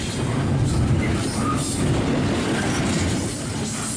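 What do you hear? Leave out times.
Double-stack intermodal freight train's well cars rolling past close by: a steady rumble of steel wheels on rail with repeated clacks over the joints and brief high wheel squeals.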